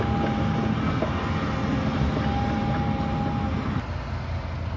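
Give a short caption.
Heavy diesel mining machinery running.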